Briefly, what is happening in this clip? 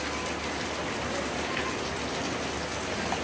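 Hot water dripping and splashing as a quail is dunked in and lifted out of a steaming pot of scalding water, the step that loosens its feathers for plucking.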